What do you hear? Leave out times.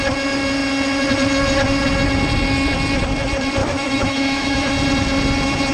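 AquaCraft MiniMono RC speedboat's electric motor whining at speed, heard from on the boat itself, over a rush of water against the hull.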